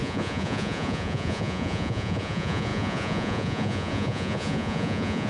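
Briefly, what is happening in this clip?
A freight train's long rake of cement tank wagons rolling past at speed, the wheels clattering steadily over the rail joints.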